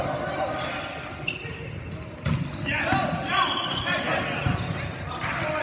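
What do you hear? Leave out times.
Volleyball rally in a large gymnasium: players' shouted calls with sharp slaps of the ball being struck and hitting the hardwood floor, echoing in the hall.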